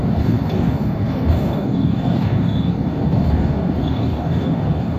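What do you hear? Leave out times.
Interior noise of a moving city bus: steady engine and road rumble.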